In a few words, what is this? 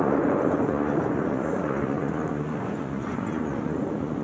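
jet aircraft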